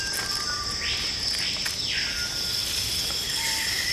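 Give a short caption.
Tropical rainforest ambience: a steady high-pitched insect drone throughout.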